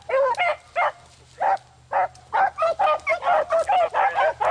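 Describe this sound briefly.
A pack of beagles baying together, many overlapping cries, the hounds giving voice as they trail a rabbit's scent.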